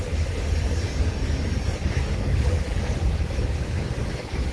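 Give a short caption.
Intermodal freight train of stacked containers passing, a steady low rumble.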